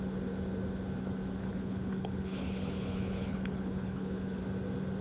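Steady low room hum with an even tone, like a fan or electrical hum. A brief soft hiss and a couple of faint clicks come near the middle.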